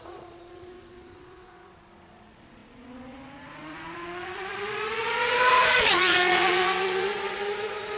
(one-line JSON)
{"title": "Scarborough, UK - motorcycle road racing 2012 ...", "date": "2012-04-15 09:27:00", "description": "125-400cc practice two stroke/four stroke machines ... Ian Watson Spring Cup ... Olivers Mount ... Scarborough ... binaural dummy head recording ... grey breezy day ...", "latitude": "54.27", "longitude": "-0.41", "altitude": "147", "timezone": "Europe/London"}